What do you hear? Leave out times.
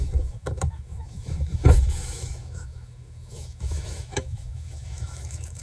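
Folding rear seatback of a Dodge car being worked down by hand: rumbling handling noise with scattered clicks and knocks.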